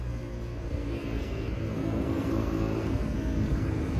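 A road vehicle's engine running with a steady low hum, gradually growing louder.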